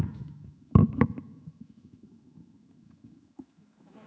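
Handheld microphones being put down on a wooden stage floor, heard through the PA as heavy thumps: one at the start, then two close together about a second in. Faint handling noise follows.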